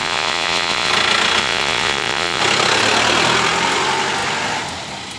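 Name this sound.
jeep engine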